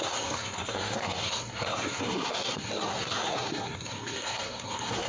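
Legs wading through shallow floodwater among submerged weeds: irregular sloshing and splashing with each step.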